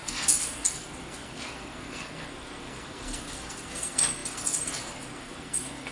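Close-up eating sounds: scattered wet smacks and clicks of chewing, a few at a time, over a faint steady low hum.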